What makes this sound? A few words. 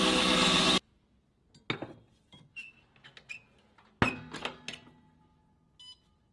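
belt grinder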